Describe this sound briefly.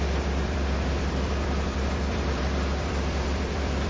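Large log band saw running with a loud, steady low hum.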